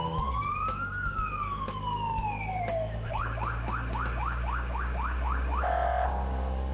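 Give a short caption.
Police car siren.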